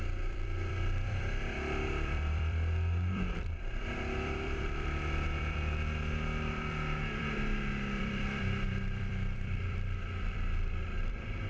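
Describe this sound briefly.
BMW twin-cylinder motorcycle engine running under way, its pitch rising and falling several times as the throttle opens and closes and the gears change, over a steady low rumble of wind and road.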